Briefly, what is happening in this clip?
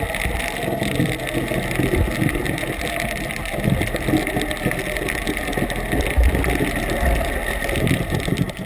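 Muffled, noisy rush of seawater around a waterproof action-camera housing held underwater, with irregular low thumps from water movement against the case.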